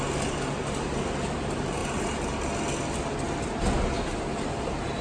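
A steady low machine hum and rumble, with a brief low thump about three and a half seconds in.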